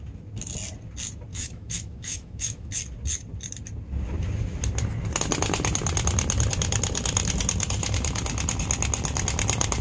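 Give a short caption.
Clockwork mechanism of a small wind-up toy chick.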